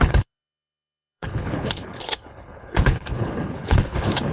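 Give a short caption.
Shotgun blasts fired at flying Canada geese.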